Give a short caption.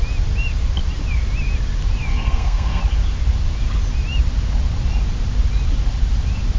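Birds chirping: many short, high calls scattered throughout, over a steady low rumble.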